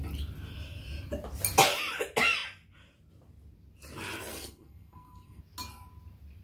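A person coughs twice about one and a half seconds in, with quieter eating sounds after. Near the end a metal spoon clinks against a bowl and rings briefly.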